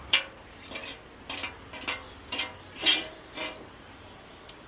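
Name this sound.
steel bowl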